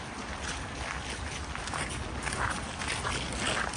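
Footsteps on a gravel path, about two steps a second, over a low steady rumble.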